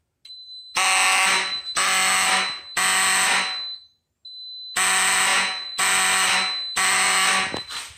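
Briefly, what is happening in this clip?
Amseco BZ54VT motor horn sounding a fire alarm in the temporal code-3 pattern.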